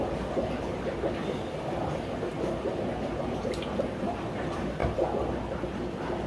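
Steady rushing, bubbling water noise of a fish room's aeration and filtration, with small splashes and drips and a few light ticks as hands handle a cichlid in a shallow bowl of water.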